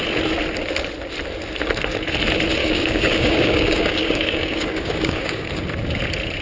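Mountain bike riding a dirt trail covered in dry leaves: steady tyre noise with small rattles and clicks from the bike over bumps.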